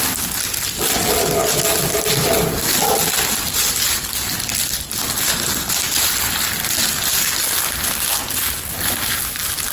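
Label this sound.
plastic gloves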